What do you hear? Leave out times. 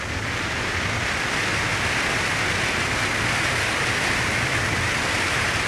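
Steady rush of wind and road noise, with a low rumble underneath, from a Ford Fiesta ST driving at speed.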